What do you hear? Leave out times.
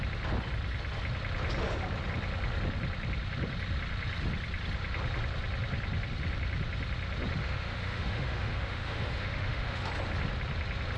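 Small garden tractor engine running while it powers a hydraulic three-point lift that is raising a load, with a few light clunks.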